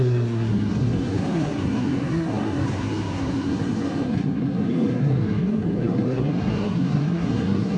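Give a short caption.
Mud truck engines running hard at high revs through a mud pit.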